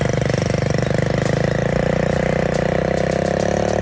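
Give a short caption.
A vehicle engine running steadily under way.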